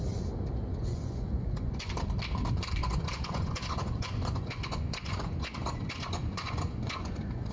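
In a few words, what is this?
spray can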